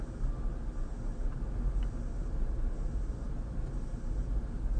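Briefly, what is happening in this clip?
Car interior road and engine noise picked up by a dashcam microphone.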